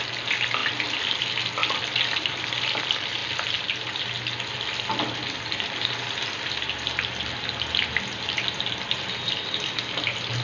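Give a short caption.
Flour-coated chicken pieces deep-frying in hot oil in a wok: a steady crackling sizzle with a constant stream of fine pops.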